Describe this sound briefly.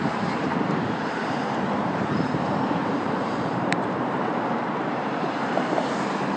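Steady city road traffic noise.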